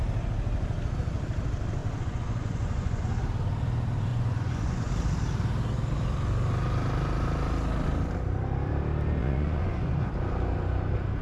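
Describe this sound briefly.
Yamaha M-Slaz motorbike's 155 cc single-cylinder engine running while riding.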